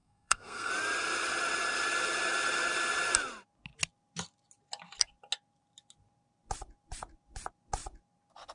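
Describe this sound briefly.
A run of makeup-repair sounds with no speech.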